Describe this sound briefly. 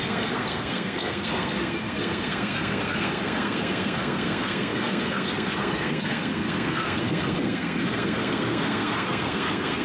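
Freight train's cars (gondolas, flatcars, covered hoppers) rolling past at trackside: a steady rumble with wheels clacking over rail joints.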